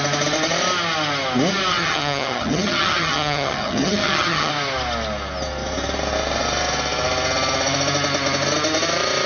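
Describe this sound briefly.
Yamaha YZ125 two-stroke dirt bike engine with a Pro Circuit exhaust, revving hard: its pitch climbs again and again and drops sharply between climbs.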